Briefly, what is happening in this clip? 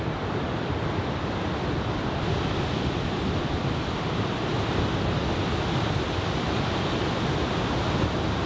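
Ocean surf breaking on the beach: a steady roar of waves with wind, strongest in the low end and without let-up.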